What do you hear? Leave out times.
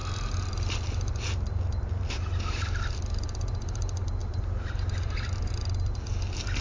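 Spinning reel clicking in rapid bursts as it gives and takes line from a large hooked lake trout, over a steady low wind rumble on the microphone.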